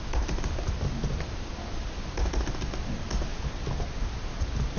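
Computer keyboard being typed on in short, irregular runs of keystrokes.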